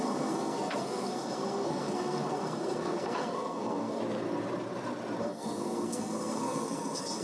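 Steady mechanical hum of workshop machinery, with two sharp clicks, one about half a second in and one nearly three and a half seconds in.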